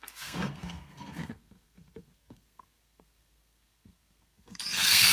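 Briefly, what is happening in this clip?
Power drill running in four short bursts, its pitch rising as it spins up, boring holes through the rim of a plastic five-gallon bucket.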